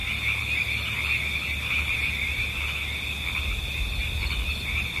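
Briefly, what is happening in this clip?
A steady high-pitched chorus of calling animals: a continuous fast trilling at two pitches with no breaks. Faint low knocks and rustles sit underneath.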